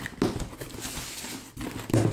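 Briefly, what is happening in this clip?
A knife slits the packing tape on a cardboard shipping box and the box is torn open.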